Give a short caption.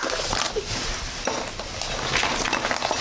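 Small hotel items (toiletry bottles, a drinking glass, soap) being picked up and put into a fabric bag: a run of irregular light clinks, knocks and rustles.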